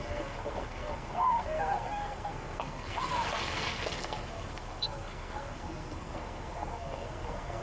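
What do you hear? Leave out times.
Waterfowl calling.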